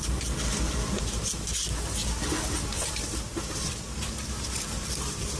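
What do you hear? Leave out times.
Four-day-old kittens shuffling and crawling over one another on a towel: soft scratching and rustling with scattered light clicks.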